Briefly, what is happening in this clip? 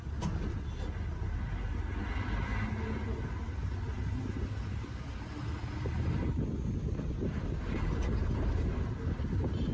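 Moving bus.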